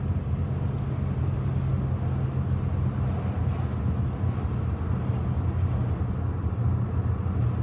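Steady low drone of a vehicle's engine and tyres heard from inside the cab while cruising along a road.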